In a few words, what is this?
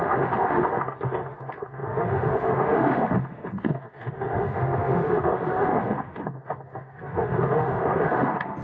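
paddleboard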